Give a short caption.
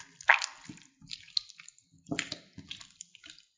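Clear slime mixed with store-bought slime being pressed and kneaded by hand: irregular wet squelches with small pops and crackles of trapped air.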